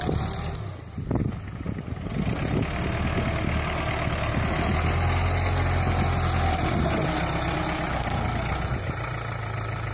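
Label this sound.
tractor engine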